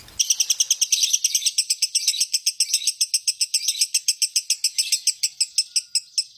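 Fischer's lovebird singing a long, unbroken trill of rapid high chirps, about eight a second, slowing and fading over the last couple of seconds.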